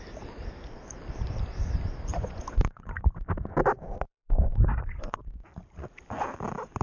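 Water slapping and sloshing against a waterproof action camera held at the surface. About three seconds in, the camera goes under and the sound turns muffled, with knocks and gurgling surges, and cuts out briefly. Splashing and knocks follow as it comes back up.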